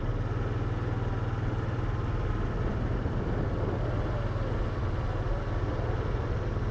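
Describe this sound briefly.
Quad bike engine running steadily as the bike rides along, heard close up from the handlebars.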